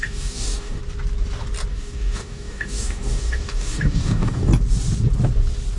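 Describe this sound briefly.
Cabin noise inside a Tesla Model Y rolling slowly in the rain: steady low tyre and road rumble under a thin constant hum, with a few faint short ticks.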